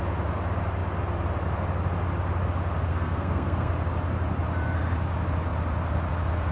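Low, steady rumble of a distant diesel freight train approaching along the line, slowly growing louder.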